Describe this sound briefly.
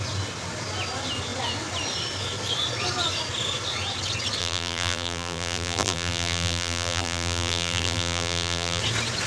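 Small birds chirping in short repeated calls over a low steady hum.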